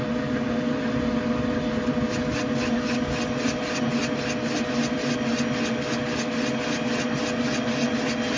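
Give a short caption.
Motor-driven boring tool turning steadily inside an aluminium motorcycle crankcase, its cutter enlarging the cylinder bore. It makes a steady hum, with a fast, light ticking from the cut that comes and goes.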